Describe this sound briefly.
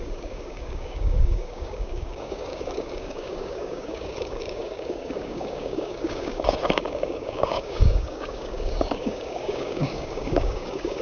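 Shallow creek running over rocks.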